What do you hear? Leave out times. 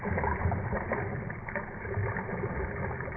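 Shallow floodwater rushing steadily across pavement, churning around wooden posts.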